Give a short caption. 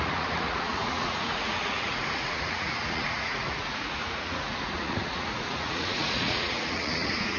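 City street noise.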